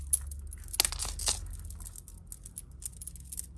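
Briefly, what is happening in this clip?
Costume jewellery clicking and rattling as hands untangle a shell-and-bead necklace from a heap of beads and chains.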